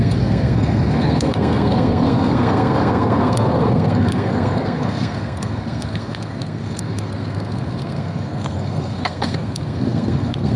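Wood fire crackling with scattered sharp pops while a cloth is flapped over it to fan the flames, with a rushing swell about one and a half to three and a half seconds in.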